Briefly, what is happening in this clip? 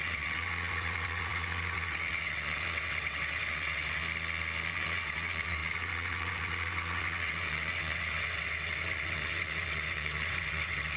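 A paramotor's engine and propeller running steadily in flight.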